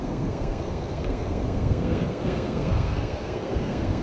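Shallow ocean surf washing and churning close to the microphone, with wind rumbling on the microphone.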